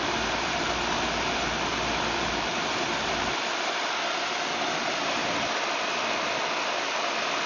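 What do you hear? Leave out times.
Trane XE1000 air-conditioning condensing unit running steadily, its compressor and condenser fan giving a continuous rushing hum. It has just been restarted with a hard-start booster fitted to its worn compressor, and its running current is within range.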